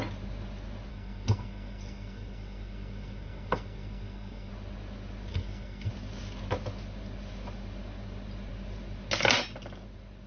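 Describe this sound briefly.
Metal clinks and knocks of steel parts of a barber chair's hydraulic pump and lift cylinder being handled and fitted together on a workbench, scattered and irregular, over a steady low hum.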